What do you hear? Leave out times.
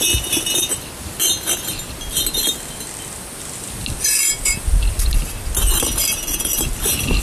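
Fireclay refractory bricks clinking and scraping against one another as they are set dry, without mortar, onto a brick rocket stove.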